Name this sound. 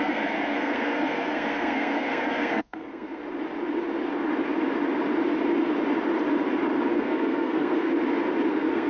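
train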